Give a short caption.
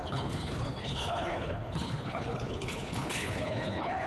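Several players calling out and chatting across a reverberant gym hall, with a volleyball being struck and bouncing on the hardwood floor now and then.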